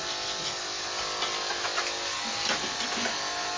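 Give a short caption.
Small electric pet hair trimmer buzzing steadily while trimming a dog's coat.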